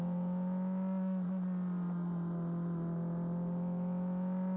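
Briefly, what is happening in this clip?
F4 race car's engine running hard, heard from on board over wind and road noise.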